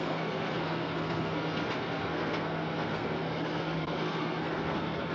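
Tram running along its track: a steady hum under continuous rumbling noise.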